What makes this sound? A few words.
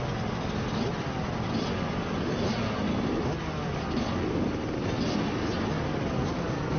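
motorcycle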